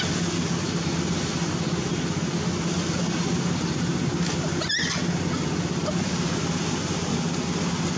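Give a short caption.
A steady low engine hum runs throughout.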